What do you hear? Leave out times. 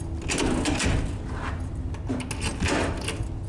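Keys jangling and metal clicking in a cabin door lock as it is unlocked, in several short clatters.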